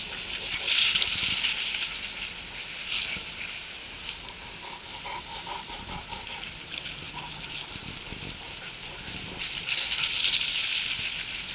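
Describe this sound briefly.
Dogs running and scuffling through dry fallen leaves.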